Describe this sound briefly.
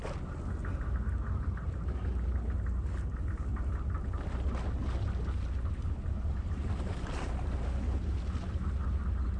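Steady low rumble of a sportfishing boat's engine running, with wind on the microphone and a few faint clicks and knocks.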